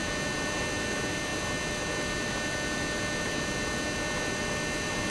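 Steady electrical hum and hiss with a few faint high whining tones: room tone with no events.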